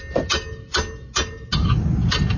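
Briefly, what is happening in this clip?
Socket ratchet clicking in short back-strokes while loosening 17 mm brake caliper bolts.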